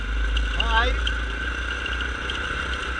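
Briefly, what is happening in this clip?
Off-road dirt bike engine running while riding over rough ground, heard from the rider's own camera with a heavy wind rumble on the microphone.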